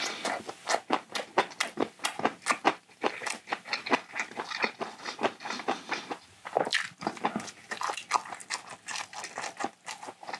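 Close-miked chewing of a mouthful of gimbap, with many quick, irregular wet mouth clicks and smacks.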